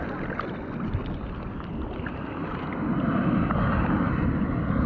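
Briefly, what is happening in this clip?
Seawater sloshing and rushing around a bodyboard-mounted action camera, with wind buffeting the microphone.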